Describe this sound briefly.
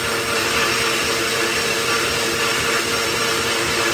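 NutriBullet personal blender switching on and running steadily at one even pitch, blending a chile sauce of chile de árbol salsa and dried chile piquín.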